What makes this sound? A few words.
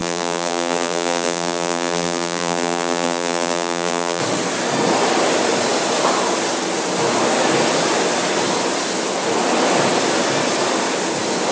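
rowing machine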